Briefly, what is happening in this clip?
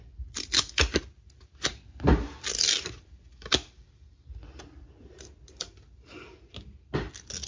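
A stack of cardboard football trading cards being flipped through by hand. It makes irregular short papery swishes and flicks as cards slide off the stack one at a time, with a handful of louder swipes among softer clicks.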